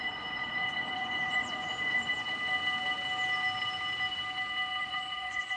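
Dutch level-crossing warning bells ringing steadily, a continuous multi-tone ring that signals an approaching train.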